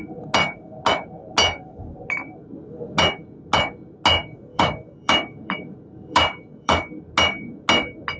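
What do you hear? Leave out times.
Hand hammer striking a red-hot steel bar on an anvil, drawing out a taper.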